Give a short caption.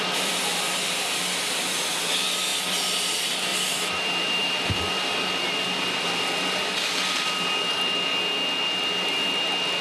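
Firefighting hose jet spraying water onto a burning building, a loud, steady rushing noise. A steady mechanical hum and a thin whine run underneath it.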